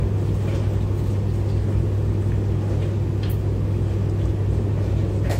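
Steady low hum with a few faint light taps a couple of seconds apart, from a small metal sieve being tapped to dust icing sugar over tarts.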